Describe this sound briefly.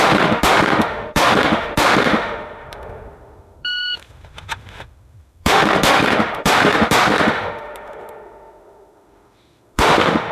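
Pistol shots fired in quick strings of two to five, each with a ringing tail, about eight strings in all. A short high beep sounds just before each of the first two strings.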